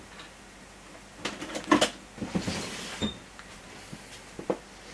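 Household clunks and rustling of someone rummaging, several knocks with the loudest about two seconds in, and a brief high beep just after three seconds.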